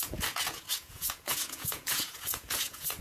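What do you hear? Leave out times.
A deck of cards being shuffled by hand: a continuous run of quick, irregular clicks and flicks as the cards slide and slap against one another.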